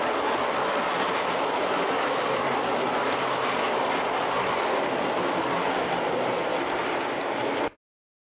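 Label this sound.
model train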